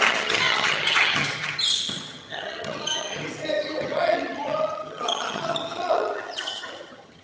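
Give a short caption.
Basketball game in a gym: a ball bouncing on the hardwood floor in short sharp knocks, with players and spectators calling out, all echoing in the large hall.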